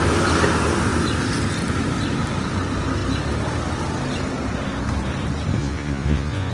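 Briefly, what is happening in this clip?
A motor vehicle going past on a street.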